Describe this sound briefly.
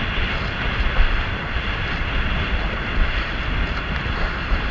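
Wind buffeting an action camera's microphone and water rushing under a kiteboard as it rides across chop, a steady rushing rumble.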